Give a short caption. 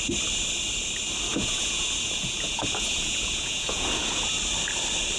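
A steady, high chorus of night insects.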